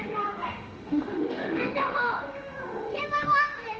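Young children's high-pitched voices chattering and calling out over one another, with a louder exclamation near the end.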